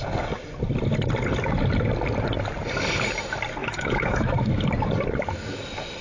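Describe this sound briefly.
A scuba diver breathing through a regulator underwater.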